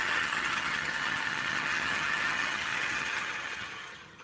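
Hornby OO-gauge 0-4-0 tank locomotive with a small can motor running round the track pulling three coaches: a steady whirr of motor and wheels on the rails that fades out near the end.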